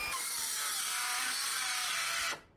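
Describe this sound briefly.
DeWalt 12V XTREME brushless 5-3/8-inch circular saw making several long cross-cuts in 2x4s, its motor whine dropping as the blade bites.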